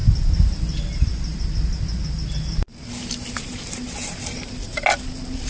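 Hands mixing a wet spice paste on a leaf, with soft irregular handling sounds under a steady high insect call. After a cut, a knife cuts a lime on a wooden board, with one sharp tap of the blade on the board a little after four and a half seconds in.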